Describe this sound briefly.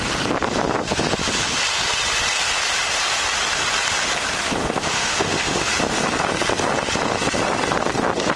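Wind buffeting the microphone of a skier moving downhill, with skis sliding over packed snow.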